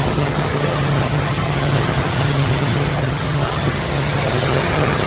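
Steady road traffic noise from motor scooters and cars passing close by, running at an even level throughout.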